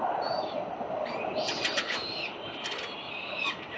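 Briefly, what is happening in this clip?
Peregrine falcon chicks begging while being fed.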